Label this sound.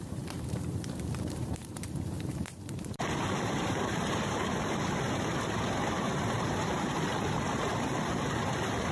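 campfire, river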